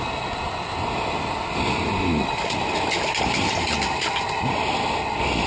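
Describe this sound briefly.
A steady low rumble.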